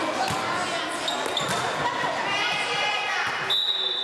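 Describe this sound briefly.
A handball bouncing on a hard sports-hall floor among echoing shouts and footsteps.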